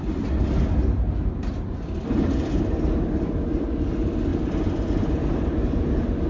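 Class 08 diesel shunter's English Electric six-cylinder engine starting up and running, getting louder and steadier a couple of seconds in.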